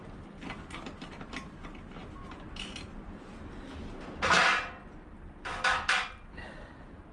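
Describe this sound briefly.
Metal hand tools and brake parts clinking and clattering while a motorcycle's rear brake caliper is being removed.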